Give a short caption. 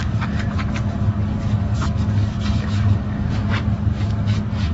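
A cloth rag rubbed along a fishing rod blank: a string of short, irregular scratchy wiping strokes, over a steady low hum.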